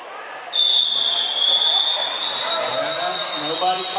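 A long, shrill signal tone sounds about a second in and steps slightly higher partway through, over the voices of the crowd; it signals the end of play as the clock runs out for halftime.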